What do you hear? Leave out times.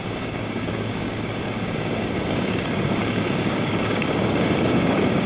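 Helicopter hovering low overhead with its bucket on a long line dipping from a fire-retardant dip tank, the rotor and engine running steadily.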